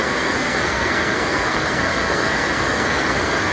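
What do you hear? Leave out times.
River water rushing over a low rock ledge into whitewater rapids, a steady noise that holds even throughout.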